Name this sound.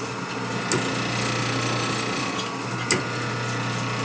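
machine motor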